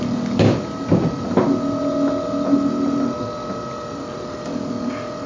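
Two knocks, then the home-made honey extractor's stepper motor runs with a steady faint whine. The extractor's drive has just become much harder to turn, as honey gums the unlubricated upper shaft bearing.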